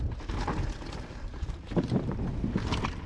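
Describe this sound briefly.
Evil Wreckoning mountain bike riding fast down a loose slate trail: tyres crunching over rock and gravel and the bike rattling over bumps, with wind rumbling on the helmet camera's microphone.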